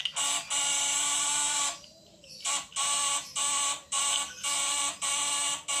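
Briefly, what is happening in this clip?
Homemade 12-volt fish-stunner inverter with a vibrating contact-breaker (platina) buzzing under a 1000-watt bulb load.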